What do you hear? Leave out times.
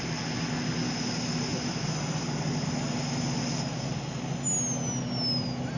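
Small gas-turbine engine of a radio-controlled model helicopter running with a high, steady whine.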